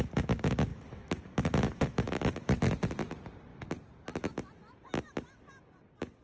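Fireworks display: a rapid string of bangs and crackles from bursting shells, thinning over the last few seconds to a handful of scattered bangs.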